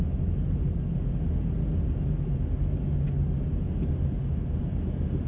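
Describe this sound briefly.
Flight-deck noise of a Boeing 737 rolling out on the runway after touchdown: a steady, loud rumble from the wheels and engines with airflow noise over the cockpit.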